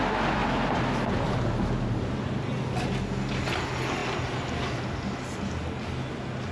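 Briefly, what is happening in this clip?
Road traffic: a vehicle passing on the road alongside.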